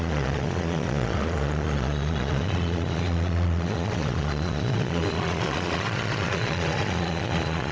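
Steady street traffic and road noise heard while riding through city traffic: a continuous low rumble of engines and tyres.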